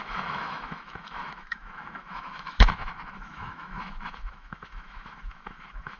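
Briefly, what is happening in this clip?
Spinning reel being wound in with many small irregular ticks.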